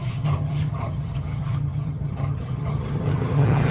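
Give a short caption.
Scissors snipping through paper pattern sheet in a long run of short, crisp cuts.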